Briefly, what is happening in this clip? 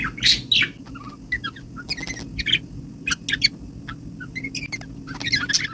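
Budgerigar chirping and chattering: a few scattered chirps.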